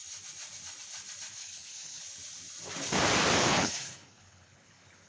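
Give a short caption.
Chickpea curry boiling in a steel frying pan on a gas burner: a steady hiss.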